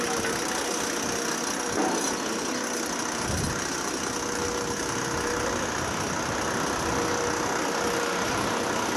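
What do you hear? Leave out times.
Caterpillar 336F LN excavator working, its engine and hydraulics running with a steady held tone.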